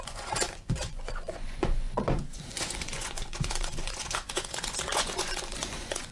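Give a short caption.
A sealed foil trading-card pack crinkling and being torn open by gloved hands.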